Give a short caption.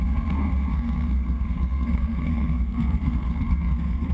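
Wind rushing over a bike-mounted GoPro's microphone at riding speed, a steady deep rumble, with road-bike tyres humming on asphalt underneath.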